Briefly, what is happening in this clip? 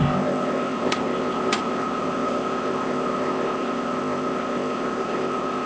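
Balzers HLT-160 helium leak detector and its Edwards ESDP-30 dry scroll pump running with a steady hum and a high whine, pumping down the test port.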